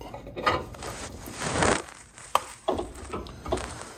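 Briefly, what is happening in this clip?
Irregular metal clinks, knocks and scraping as the truck's front suspension parts are levered and worked into place with a long pry tool.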